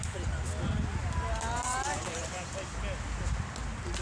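Background voices of spectators and players talking and calling out at a youth baseball game, with a few sharp clicks and a steady low rumble underneath.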